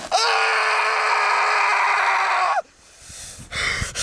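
A man's long, anguished scream, held at one steady pitch for about two and a half seconds, then cut off abruptly; a sharp breath follows near the end.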